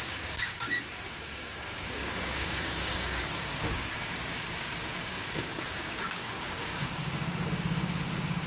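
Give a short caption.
Chicken and vegetables sizzling in a stainless steel wok while a metal ladle stirs, with sharp clicks and scrapes of the ladle against the pan.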